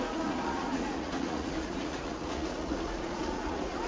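Steady open-air ambience of an American football field, with faint distant voices from players and sidelines.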